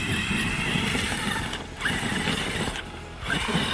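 Traxxas X-Maxx 8S RC monster truck driving hard through snow on paddle tires: its brushless electric motor whines under throttle while the tires churn snow. The sound drops off briefly about two seconds in and again about three seconds in, as the throttle is let off.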